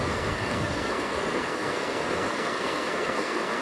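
Fast-flowing river rushing steadily, a constant wash of water noise.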